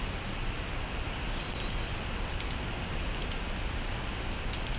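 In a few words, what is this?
computer mouse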